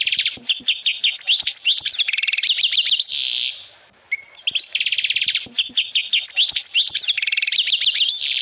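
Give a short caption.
Domestic canary singing: long, high-pitched phrases of fast rolling trills, broken by a few short pauses.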